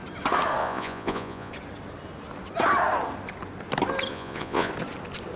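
Tennis serve and rally: sharp pops of rackets striking the ball, five or so hits roughly a second apart, one about three seconds in the loudest, over a faint hum of the crowd.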